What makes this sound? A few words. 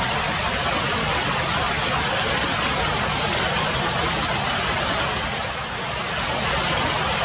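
rain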